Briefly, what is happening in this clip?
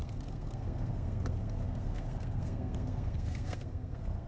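Inside a moving bus: a steady low engine drone and road rumble, with occasional light rattles.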